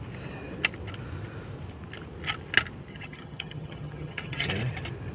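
Handling noise: a few short sharp clicks and light crackles, two close together near the middle and a cluster near the end, over a low steady rumble.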